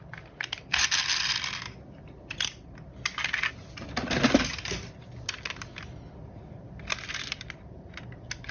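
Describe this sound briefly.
Small clicks and taps of diecast metal toy cars handled in the fingers, their opening doors and hood clicking open and shut.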